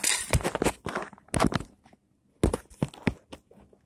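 Handling noise from the moving camera: a handful of irregular knocks and rustles in short clusters, with brief quiet gaps between them.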